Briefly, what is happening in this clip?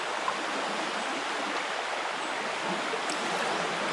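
Shallow river flowing over a stony bed: a steady rush of water.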